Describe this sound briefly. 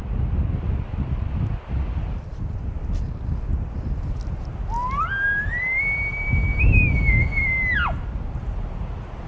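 Elk calls blown by a hunter: three short, falling cow-elk mews.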